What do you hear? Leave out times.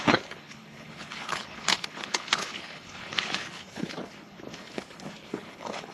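Broccoli being harvested by hand: leaves rustling and stems crackling and snapping as heads are cut with a knife. The sound comes in irregular crackly bursts.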